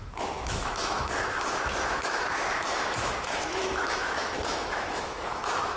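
Light applause from a small audience, a patter of hand claps that starts about half a second in and tails off near the end.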